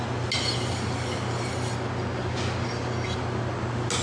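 Steady low hum of kitchen room tone with light metallic clinks of a metal cake spatula against an aluminium cake turntable: one sharp clink about half a second in, and two faint ones near the end.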